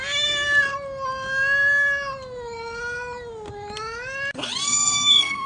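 A cat yowling: one long, drawn-out wavering call lasting over four seconds, then after a brief break a second, higher-pitched yowl starting near the end.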